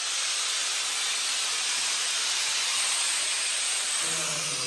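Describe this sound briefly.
Electric angle grinder fitted with an about 80-grit flap disc, sanding the surface rust off the steel top of a welding table.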